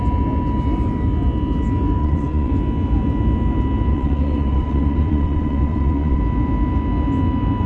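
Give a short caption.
Airbus A321neo jet engines heard from a seat over the wing during the climb: a steady low rumble with a steady high whine on top.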